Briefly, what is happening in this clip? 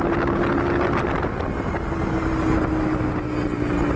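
Bajaj Pulsar NS200's single-cylinder engine through a custom exhaust, pulling away and shifting up through the low gears.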